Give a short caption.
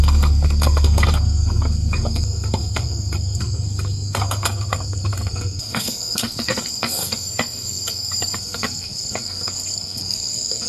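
Insects, crickets or similar, trilling steadily at a high pitch.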